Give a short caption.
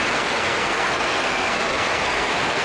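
Steady loud hiss of static, the audio of the analog FPV video link's recording, starting and cutting off abruptly.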